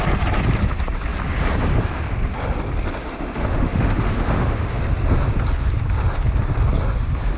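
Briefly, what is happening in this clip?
Wind buffeting a helmet-mounted camera's microphone during a fast mountain-bike descent, over the rush of knobby tyres on dry dirt and loose gravel, with frequent small clicks and rattles from the bike.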